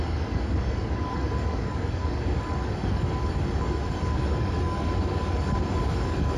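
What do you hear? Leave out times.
A JR Freight EH200 twin-unit electric locomotive runs by slowly on its own while shunting.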